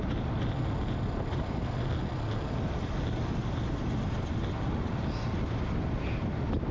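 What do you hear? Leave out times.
Steady wind noise buffeting the camera microphone as a road bike descends at about 40 mph, mostly coasting.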